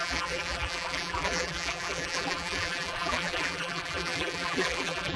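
Heavy rain mixed with hail pouring down in a dense, steady hiss.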